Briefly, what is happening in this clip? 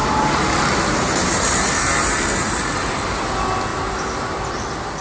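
Passenger train rolling away along the track, its wheels rumbling on the rails and fading steadily as it recedes.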